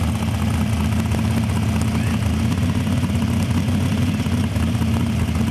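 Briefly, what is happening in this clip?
Dragster engine run hard and held at steady high revs through a long burnout.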